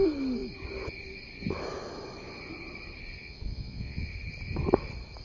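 A person's short vocal sound, falling in pitch, under half a second in, over a steady high-pitched drone of insects in the grass. A single sharp click about four and a half seconds in.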